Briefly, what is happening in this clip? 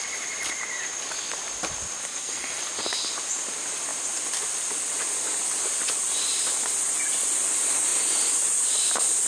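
Forest insect chorus.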